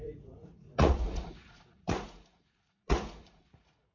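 Three rifle shots about a second apart, each with a short fading echo.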